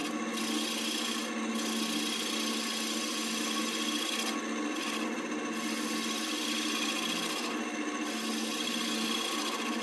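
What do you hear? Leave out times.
Wood lathe running while a turning tool cuts a spinning western red cedar blank: a steady motor hum under the scraping hiss of the cut, which breaks off briefly several times between passes.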